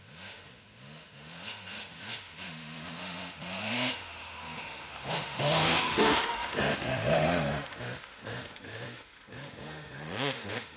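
250 cc two-stroke enduro motorcycle revving hard on a rocky uphill climb, the engine pitch rising and falling over and over as the throttle is worked. It grows louder to a peak as it passes close by about five and a half seconds in, then fades as it heads up the trail.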